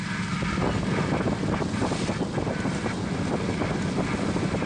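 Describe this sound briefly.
Wind buffeting the microphone aboard a sailboat under way, with a steady low hum underneath.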